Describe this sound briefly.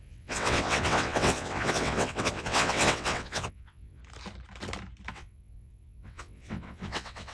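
Plastic snack packets crinkling and tearing open, in several long stretches with pauses between. Between them come light clicks as sandwich cookies and sweets are set into a wooden platter.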